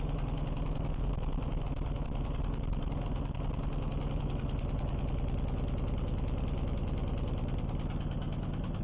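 Single-cylinder petrol engine of an Oka walk-behind tractor running steadily at idle, a loud, even rhythm of firing pulses.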